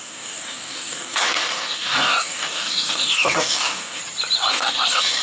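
A single air-rifle shot about a second in: one sharp crack with a short snap right after it, the loudest sound here.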